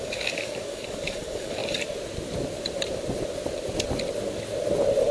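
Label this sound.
wind noise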